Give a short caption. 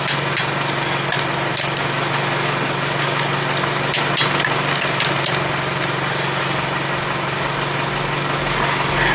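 Click-type torque wrench tightening wheel lug nuts, giving sharp clicks in pairs and small groups as each nut reaches the set torque of 83 foot-pounds. A steady low hum runs underneath.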